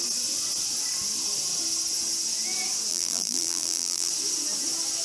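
Steady high-pitched hiss, with faint distant voices underneath.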